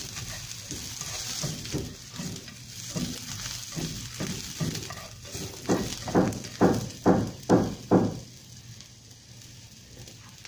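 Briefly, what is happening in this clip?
Onion slices sizzling as they fry in a thin film of oil in a skillet, with stirring noises as they are pushed around.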